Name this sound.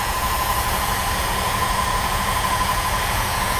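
spray gun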